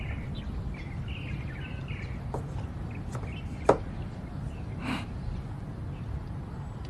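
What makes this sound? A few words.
birds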